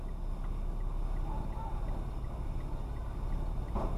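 Steady low road and engine rumble of a car being driven, heard inside the cabin. A faint even ticking runs through it at about three ticks a second, and there is one short knock near the end.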